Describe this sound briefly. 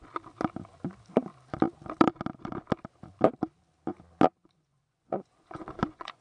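Underwater sound picked up through a camera housing lowered to the seabed on a fishing line.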